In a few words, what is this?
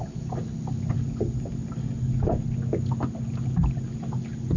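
trolling motor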